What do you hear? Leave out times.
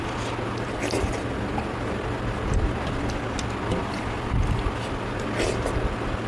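Sounds of eating rice and fish curry by hand: fingers mixing rice on a metal plate, with a few soft clicks and smacks of chewing. Over a steady low background hum.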